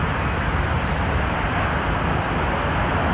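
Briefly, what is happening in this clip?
Steady outdoor background noise with a low rumble, with a few faint brief hisses.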